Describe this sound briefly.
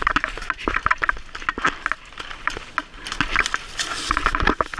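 Footsteps crunching quickly through dry leaf litter and twigs as a person runs and crouches, a dense patter of sharp crackles and knocks.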